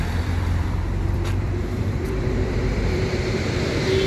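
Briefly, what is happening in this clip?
Steady rumble of road traffic.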